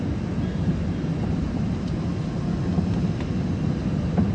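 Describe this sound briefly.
Steady low rumble of an Airbus A380-800's Rolls-Royce Trent 900 engines and the airflow, heard inside the passenger cabin from a window seat over the wing on final approach with the flaps extended.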